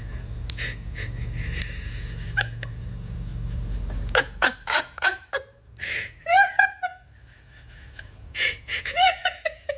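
A woman laughing: stifled, breathy laughter at first, then about four seconds in, open bursts of laughter in quick short pulses with gasps and squeaky rises in pitch, coming in two rounds.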